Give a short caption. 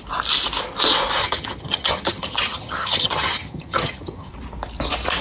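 Close-up eating sounds: wet chewing, lip smacks and mouth clicks from chicken and rice eaten by hand.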